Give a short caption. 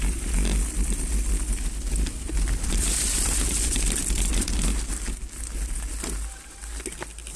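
Mountain bike riding fast over a loose gravel track: tyres crunching on stones, frequent rattling knocks, and wind buffeting the microphone.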